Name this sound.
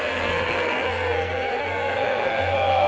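crowd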